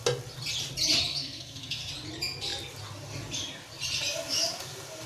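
Metal spatula stirring and scraping a frying masala in an aluminium pot, with short high squeaks and a few clicks over a low sizzle.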